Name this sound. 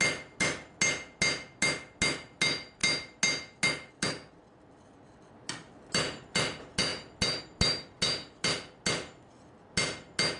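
hammer on anvil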